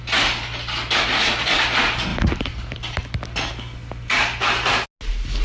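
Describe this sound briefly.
Household handling noises at a refrigerator.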